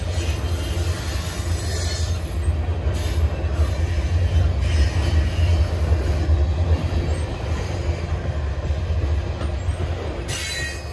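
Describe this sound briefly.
Freight cars of a long manifest train rolling past, a steady rumble of steel wheels on rail.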